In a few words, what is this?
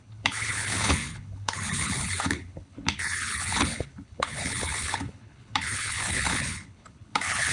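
toy mouse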